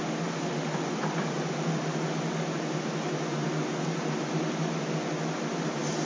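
Steady hum and rushing air of room cooling fans running, unchanging throughout.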